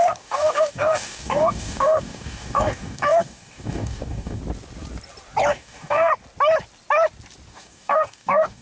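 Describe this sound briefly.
Beagles baying in quick, repeated short notes, the cry hounds give while running a rabbit's scent.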